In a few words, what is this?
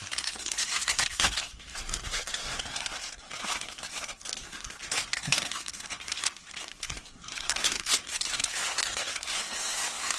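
plastic bag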